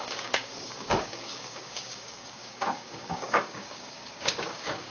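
Ribeye steak searing in bacon grease in a stainless steel skillet, sizzling steadily with a few sharp pops.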